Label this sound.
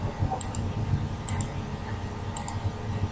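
clicks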